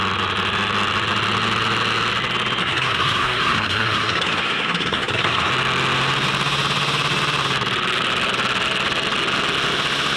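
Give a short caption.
Formula Ford single-seater's engine running under way, heard from an onboard camera, with a loud continuous rush of wind and wet-tyre spray.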